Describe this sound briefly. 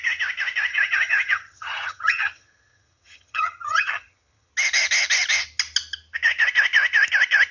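Male cockatiel singing and calling.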